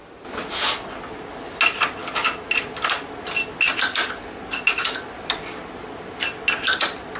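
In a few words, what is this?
hacksaw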